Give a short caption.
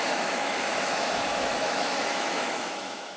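Hair dryer blowing steadily with a thin, steady whine, heating the phone's back cover and outer screen to soften the adhesive underneath.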